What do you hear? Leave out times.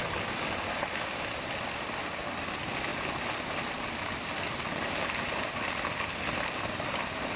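A strong, steady jet of water gushing from a plastic pipe outlet and splashing onto rocks and into a muddy pool.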